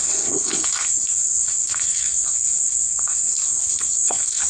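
Steady high-pitched buzz of forest insects, with light splashes and trickles of hands being rinsed in shallow river water.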